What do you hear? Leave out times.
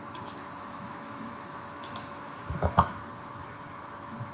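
Computer keyboard keystrokes and mouse clicks: scattered single clicks.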